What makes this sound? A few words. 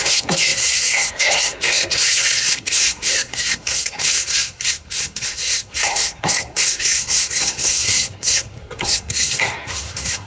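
scraping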